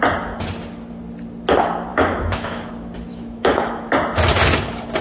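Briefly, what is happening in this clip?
Table tennis ball clicking off the table and paddle in backhand push practice.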